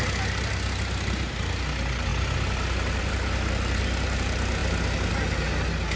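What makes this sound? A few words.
diesel engine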